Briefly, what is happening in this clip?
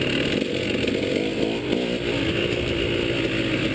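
Dirt bike engine running under load as it is ridden over a rough trail. Its pitch rises and falls again and again as the throttle opens and closes and the gears change.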